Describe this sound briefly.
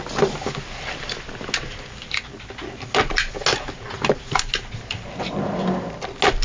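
Hands handling and opening a small sealed cardboard box: a seal sticker peeled and torn, with scattered sharp taps and clicks of the box and lid and cardboard rustling between them.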